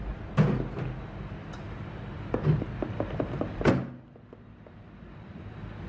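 A knock just before half a second in, then a metal spoon clinking against a small bowl as gravy is stirred, ending in a louder knock about three and a half seconds in.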